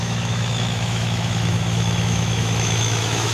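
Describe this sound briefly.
Semi-truck with a box trailer driving past, its diesel engine a steady low drone.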